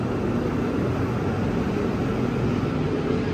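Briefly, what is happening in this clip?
Santiago Metro Line 1 rubber-tyred metro train running, a steady rush of noise.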